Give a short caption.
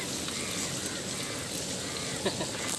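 Fishing net being hauled by hand into a small boat, with a few sharp knocks.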